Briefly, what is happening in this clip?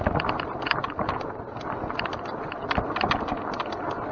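Mountain bike being ridden over a dirt trail: steady rolling noise with frequent rattles and knocks from the bike.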